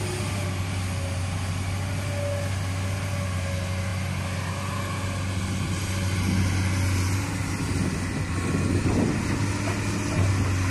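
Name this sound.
excavator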